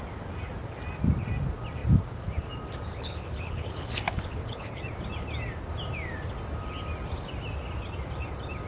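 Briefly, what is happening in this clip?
Outdoor ambience of small birds chirping continuously.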